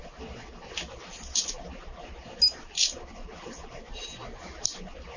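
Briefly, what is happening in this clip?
Metal links of a Seiko diver's watch steel bracelet clinking and rattling in short bursts as the watch is handled and set down on a magnetism tester.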